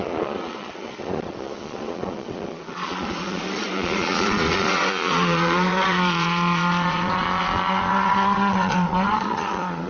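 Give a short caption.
Fiat Seicento rally car's small four-cylinder petrol engine driven hard through a twisty stage, its revs repeatedly climbing and dropping.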